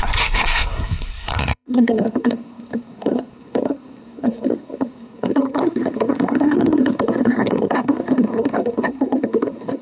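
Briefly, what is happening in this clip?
Workshop handling noise from gluing up thin wood laminations and clamping them onto a bending form: a busy run of knocks, clicks and scrapes.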